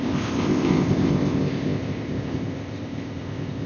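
Passenger train passing close by at speed: a steady rumble of wheels on the rails, with a hiss that swells and is loudest about a second in as the cars go past.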